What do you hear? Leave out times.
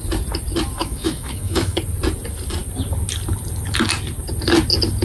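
Close-up chewing of a crunchy raw vegetable with chili paste: a steady run of short crunches and mouth clicks, with a few louder crunches scattered through.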